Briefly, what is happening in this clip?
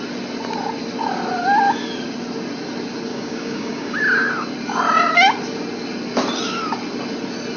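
Ragdoll kittens meowing.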